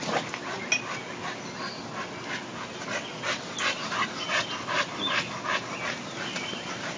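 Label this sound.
dog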